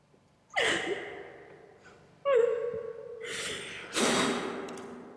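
A woman gasping, moaning and letting out breathy sighs in pain, three times, the last the loudest.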